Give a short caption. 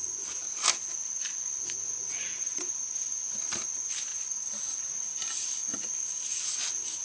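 A steady, high-pitched insect drone, with scattered sharp taps and short scraping sounds from a knife blade cutting and paring a hole into a green bamboo pole.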